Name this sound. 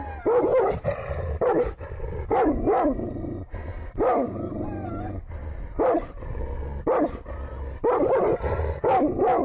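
dog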